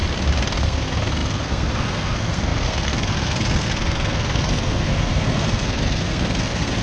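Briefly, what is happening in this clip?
A pack of racing karts' engines buzzing at a distance as they lap the circuit, mixed with wind rumbling on the microphone.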